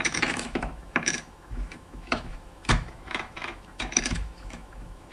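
Loose Lego bricks clicking and clattering against each other as they are sorted through by hand. The clicks come irregularly and faintly, with the sharpest ones about a third of half a second in and just past the middle.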